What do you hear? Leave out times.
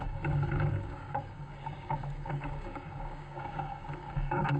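Wind on the microphone and water rushing past the hull of a racing sailboat heeled upwind, heard from an onboard camera in fast-forwarded footage.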